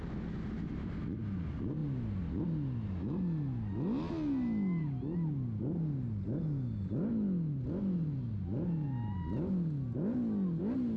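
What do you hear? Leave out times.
Engine revved hard over and over.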